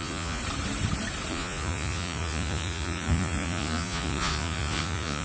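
Steady low hum like a small engine, with a constant high-pitched hiss over it and a couple of faint knocks.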